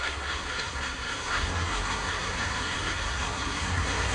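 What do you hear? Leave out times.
KiHa 58 diesel railcar engines idling.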